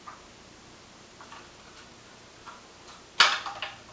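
A few faint light taps, then a single sharp click about three and a half seconds in, followed by a brief clatter: objects being handled on a kitchen counter.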